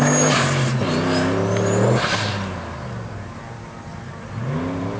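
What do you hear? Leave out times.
Dodge Dakota pickup's engine revving up and falling off again and again as it is driven hard around tight cone turns, with short tyre squeals and scrubbing in the corners.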